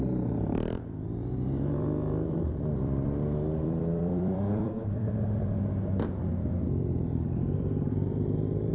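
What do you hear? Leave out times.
Yamaha MT-09 SP three-cylinder engine under way, heard from the rider's seat.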